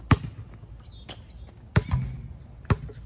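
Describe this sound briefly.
Basketball being dribbled on a hard outdoor court: several sharp bounces at an uneven pace, with a few fainter knocks between them.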